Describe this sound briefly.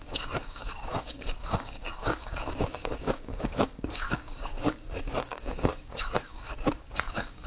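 Freezer frost ice being bitten and chewed in a steady stream of crisp crunches, with a metal spoon scraping through the frost.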